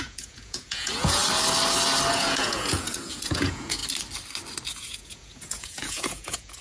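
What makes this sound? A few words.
desktop vacuum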